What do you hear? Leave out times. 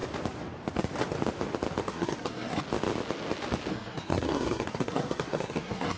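Fireworks display finale.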